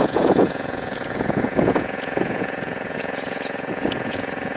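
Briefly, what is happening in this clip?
A small engine running steadily at a constant speed.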